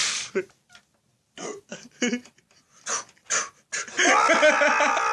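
A voice making creature-like noises rather than words: a loud breathy hiss at the start, a few short vocal sounds, then a wavering, pitched cry from about three and a half seconds in.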